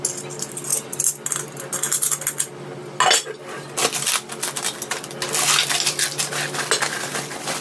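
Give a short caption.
Plastic wrapping crinkling and rustling as new pots are unpacked, with scattered clinks and knocks of tempered-glass lids against ceramic-coated cast-aluminium pots.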